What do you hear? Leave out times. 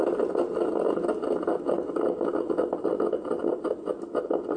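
Ninja Hot and Cold Brewed System (CP307) coffee maker starting a single-cup brew.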